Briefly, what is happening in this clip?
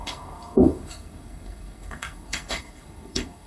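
MathLink plastic cubes being handled and clicked together: scattered small clicks.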